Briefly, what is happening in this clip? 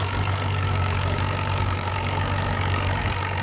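Tractor engine running steadily at low, even speed.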